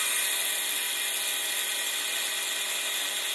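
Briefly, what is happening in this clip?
Milling machine drilling through holes and counterbores into brass plates with a small end mill.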